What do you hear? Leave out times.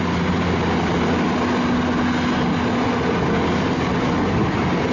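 Bobcat S590 skid steer's 66 hp turbo diesel engine running as the loader drives and turns. Its backup alarm beeps in short runs.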